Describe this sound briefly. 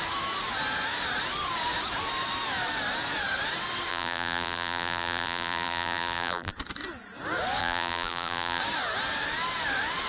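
3.5-inch cinewhoop FPV drone's motors and propellers whining, the pitch rising and falling constantly with the throttle as it manoeuvres.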